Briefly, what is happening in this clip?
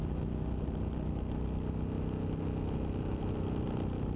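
Motorcycle engine running steadily at an even road speed.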